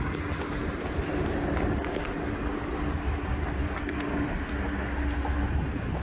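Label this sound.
outdoor ambience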